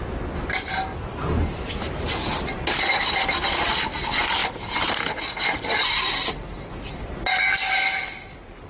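A hand tool scraping and rubbing along the EPS foam core at the edge of a sandwich panel, cutting the foam away, with squeaky rubbing in long stretches and a sharp click about half a second in.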